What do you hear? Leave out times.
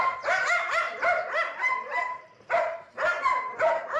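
Several young Belgian Malinois puppies barking and yipping in rapid runs, broken by short pauses.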